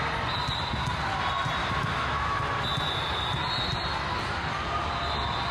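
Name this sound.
volleyball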